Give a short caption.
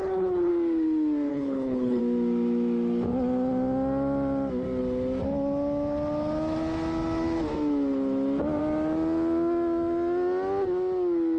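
2008 Yamaha R6 inline-four on an Akrapovic full race exhaust, heard close to the exhaust can while riding hard: the revs climb and fall again and again, with sudden drops at gear changes and slower falls when rolling off the throttle.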